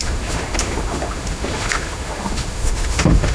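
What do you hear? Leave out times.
Steady low wind and sea noise aboard a small boat.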